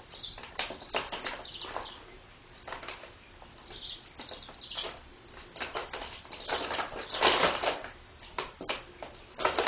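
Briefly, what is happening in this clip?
Three-day-old Speckled Sussex and Rhode Island Red chicks, faint: brief high peeps here and there over the scratch, tap and rustle of their feet and beaks on newspaper.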